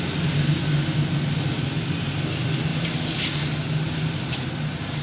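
Steady machine drone with a low hum, over which come a few short clicks and knocks as a light aluminium tripod is handled and adjusted, the loudest one near the end.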